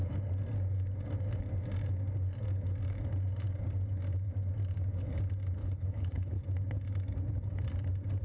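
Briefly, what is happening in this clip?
Steady, loud low rumble of wind buffeting and road vibration picked up by a seat-post-mounted action camera in its housing on a moving bicycle.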